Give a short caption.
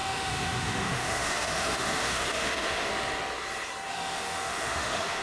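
Handheld hair dryer blowing, its air noise swelling and dipping as it is moved around a long beard, with a steady whine from the motor underneath.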